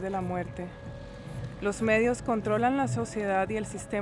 River Drava, Maribor, Slovenia - polenta festival activity
during the polenta festival, various groups and projects perform at the so called beach near river Drava. here: improvised reading of texts against heroism.
(SD702 Audio technica BP4025)